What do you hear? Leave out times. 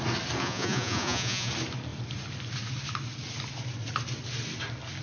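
American Bully puppies eating dry kibble from a bowl: quick, irregular crunching and chewing clicks over a steady low hum.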